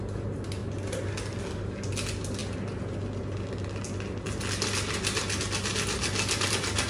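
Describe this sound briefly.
A metal spoon stirring a thick spice marinade in a metal pot, clicking and scraping against the pot.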